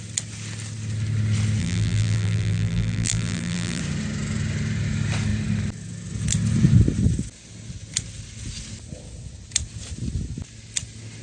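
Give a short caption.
Garden scissors snipping through water spinach stems: six sharp snips spread out.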